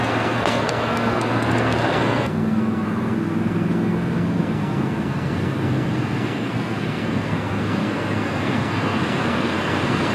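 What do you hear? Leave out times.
Steady outdoor background noise of distant road traffic.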